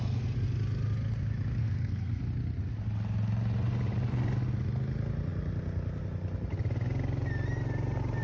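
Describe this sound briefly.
ATV engines running steadily at low revs.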